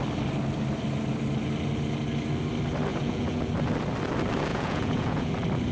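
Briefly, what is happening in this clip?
Twin Mercury 496 HO V8 engines of a 36 ft Pantera offshore powerboat running steadily at speed, heard on board under the rush of wind and water off the hull.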